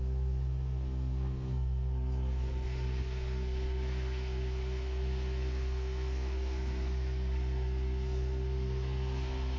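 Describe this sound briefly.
Chrysler 20 hp two-stroke outboard motor running steadily at speed, pushing a small speed boat.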